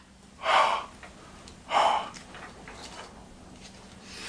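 A person gasping twice, two short sharp breaths about a second apart, then a longer breathy exhale starting near the end, over a faint steady hum.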